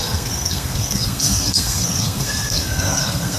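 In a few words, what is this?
bird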